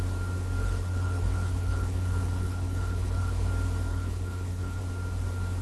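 Car engine idling, heard from inside the cabin as a steady low hum, with a thin, steady high-pitched whine over it.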